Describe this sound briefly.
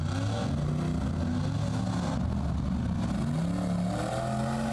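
Old Chevrolet 4x4 pickup's engine running hard in a mud pit, very loud.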